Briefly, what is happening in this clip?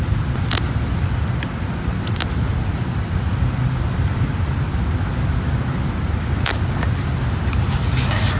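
A few light clicks and taps of a plastic transfer pipette against a glass nail-polish bottle and plastic cup while the bottle is filled with solution.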